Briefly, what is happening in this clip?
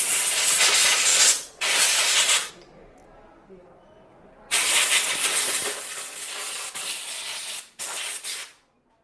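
Compressed-air blow gun blasting air onto the brush holder and commutator of an electric lawnmower motor, blowing off leftover contact cleaner. Five loud hissing blasts.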